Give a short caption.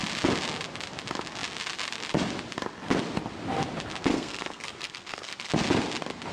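Multi-shot aerial firework cake firing shot after shot.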